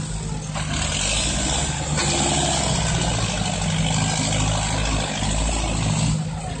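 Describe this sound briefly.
Diesel engine of a loaded six-wheel dump truck running as it drives across loose dirt.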